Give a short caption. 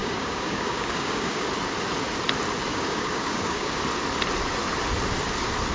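Shallow mountain stream running over a stony bed: a steady rush of water, with a few faint clicks of stone on stone as rocks are set onto a small stack.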